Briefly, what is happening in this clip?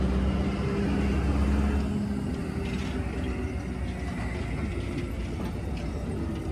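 Two diesel locomotives, NJ Transit 1003 and SRNJ 3517, rumbling slowly past with their engines running.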